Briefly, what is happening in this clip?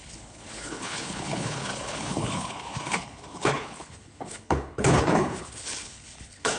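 Cardboard box and plastic wrapping rustling and scraping as an enamelled cast iron Dutch oven is unpacked, with a run of sharp knocks and thumps.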